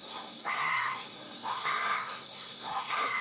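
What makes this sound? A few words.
goose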